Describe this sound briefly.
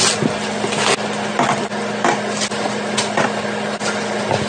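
Dishes and glassware being unpacked and handled on a table: scattered clicks and knocks as pieces are picked up and set down, with brief rustling of plastic bags and wrapping.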